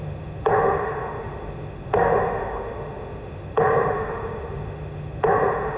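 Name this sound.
struck note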